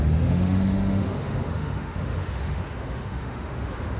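Steady low rumble of road traffic, with wind buffeting the microphone; a vehicle engine's hum stands out briefly in the first second or so.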